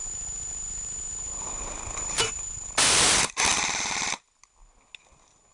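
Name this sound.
airsoft gun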